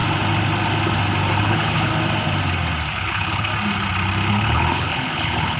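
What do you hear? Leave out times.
JCB 3DX backhoe loader's diesel engine running steadily as the backhoe arm digs.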